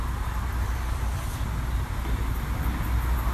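Forge-shop machinery running steadily, a deep hum under a broad hiss, cutting in abruptly just after the start, with a few faint high ticks near the end.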